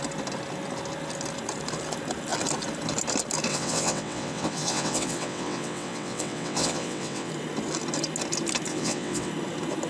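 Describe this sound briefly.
Underwater sound inside a crab pot: a steady hiss with irregular clicking and scratching from crabs' shells and legs knocking against each other and the wire mesh, plus a faint steady hum.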